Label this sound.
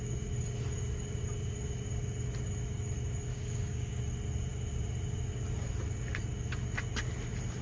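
background hum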